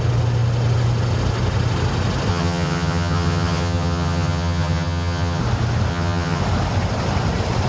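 A motorboat's engine idling steadily: a constant low hum under an even hiss.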